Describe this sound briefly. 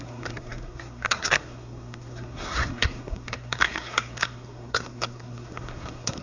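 Irregular light clicks and taps of 3D-printed plastic clock parts being handled: the pendulum rod and bob are fitted and moved by hand.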